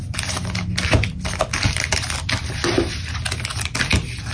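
Foil Pokémon booster-pack wrappers crinkling and tapping on a tabletop as the packs are handled and laid out one by one, in scattered short rustles and light taps.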